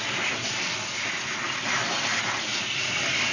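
Water from a handheld sink sprayer running steadily, spraying onto a puppy's wet coat and into a sink: an even hiss.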